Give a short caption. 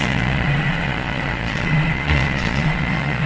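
Rear-loader garbage truck with a Garwood body.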